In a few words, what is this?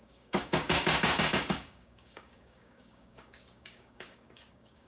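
mixing bowl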